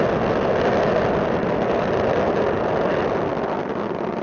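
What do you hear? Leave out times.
Space Shuttle Discovery's solid rocket boosters and main engines firing during ascent: a steady, dense rumbling noise.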